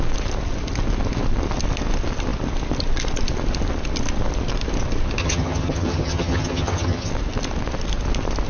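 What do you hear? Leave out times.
Wood campfire burning with scattered sharp crackles and pops over a steady low rumble.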